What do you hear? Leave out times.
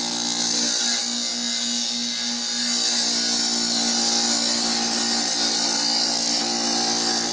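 Kobalt wet tile saw cutting a firebrick.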